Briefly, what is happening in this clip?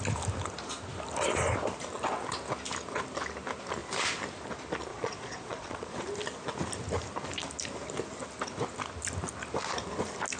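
Eating sounds: chewing and wet mouth clicks, with fingers mixing rice and dal on a steel plate.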